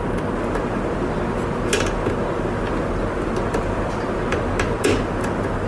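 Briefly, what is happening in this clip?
Soldering iron tip tapping on the pins and pads of a circuit board while desoldering: three short, sharp clicks over a steady low hiss.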